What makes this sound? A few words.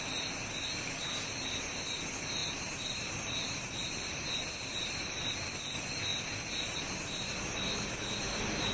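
insect chorus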